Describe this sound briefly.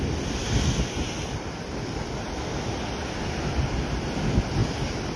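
Ocean surf breaking and washing over a sandstone rock shelf, with wind buffeting the microphone.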